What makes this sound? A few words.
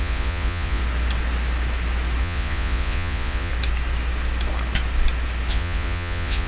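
computer mouse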